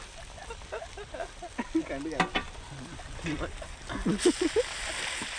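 Chip-coated parotta pieces sizzling as they go into hot oil to deep-fry. The sizzle sets in about four and a half seconds in.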